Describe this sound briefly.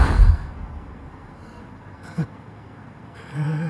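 A character's wordless breath sounds.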